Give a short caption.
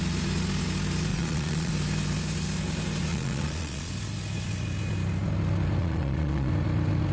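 Wood-Mizer LT15 bandsaw mill running, its engine steady under the band blade sawing an ash log, with a high hiss from the cut.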